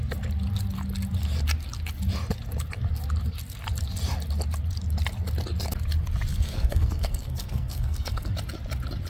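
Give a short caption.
A dog chewing and crunching raw lamb shank and ground beef, with irregular short crunches and clicks, over a steady low hum.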